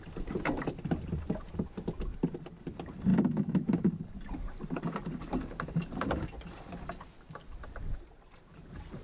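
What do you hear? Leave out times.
Water slapping and sloshing against the hull of a small open boat drifting at sea, in irregular swells with scattered knocks and clicks.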